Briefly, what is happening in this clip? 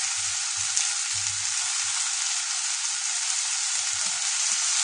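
Diced potatoes and leeks frying in butter in a saucepan, sizzling steadily.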